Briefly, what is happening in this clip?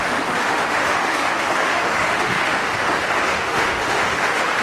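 Audience applauding: a steady, dense clapping that holds at one level throughout.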